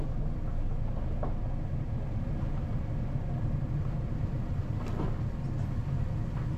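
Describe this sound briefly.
Steady low rumble of a car's engine and tyres on a snow-covered road, heard from inside the cabin.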